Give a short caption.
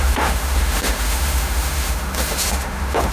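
Satin shoe dust bag being lifted out of a cardboard shoe box and handled: soft fabric rustling, with a handful of sharp, separate taps and clicks against the box.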